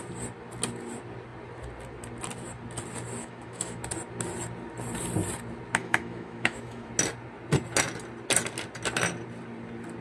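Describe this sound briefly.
Plastic spoon and gloved fingers scraping, rubbing and tapping against a plastic tub of kinetic sand clay: a long run of short, dry scratches.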